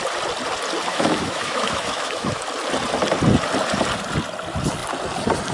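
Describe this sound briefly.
Canoe paddle churning river water alongside the canoe, a continuous splashing with many short splats of the blade hitting the water.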